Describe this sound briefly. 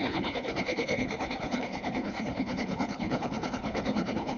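Three-cylinder LMS Jubilee class steam locomotive 45690 Leander working hard in the distance, its exhaust beats coming so fast and even that they run together into a rasping rhythm.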